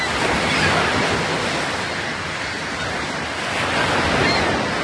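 Ocean surf: a steady rushing wash of waves that swells and eases slowly.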